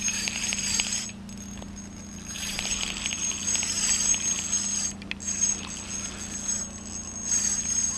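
Spinning reel cranked to retrieve a trout spoon, its gears and rotor whirring with a fine ticking in three spells with short pauses between: a stop-and-go retrieve.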